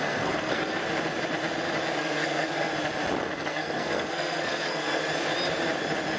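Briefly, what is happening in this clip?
Drone's electric motors and propellers whining close to the onboard camera, several tones at once that shift in pitch.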